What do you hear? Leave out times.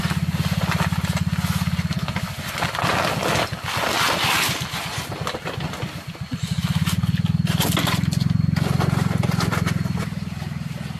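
Cement powder pouring out of a paper sack onto a heap.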